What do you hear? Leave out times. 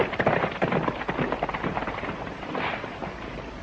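Horses galloping away, a rapid clatter of hoofbeats on a dirt road.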